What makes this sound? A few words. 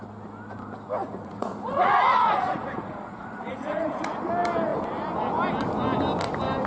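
cricket ball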